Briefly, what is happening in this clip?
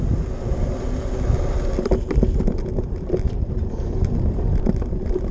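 A cyclocross bike ridden hard over grass: the tyres rumble on rough ground and the drivetrain and frame rattle and click, under wind noise on a microphone mounted on the bike.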